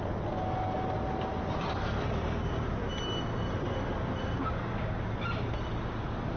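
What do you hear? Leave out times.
Steady city street background noise: a low traffic rumble with an even hiss over it.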